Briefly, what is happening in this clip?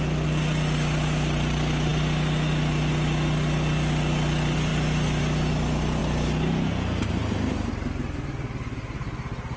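Gasoline engine of a Woodland Mills HM130 portable bandsaw sawmill running at a lower speed.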